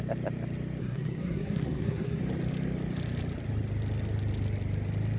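A vehicle engine running steadily at low speed while driving along a rough dirt road, as a constant low hum that shifts slightly in pitch about two-thirds of the way through.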